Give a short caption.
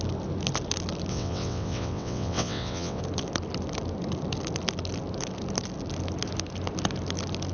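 Small gas canister stove burning with a steady low roar under a dense scatter of small sharp ticks and crackles.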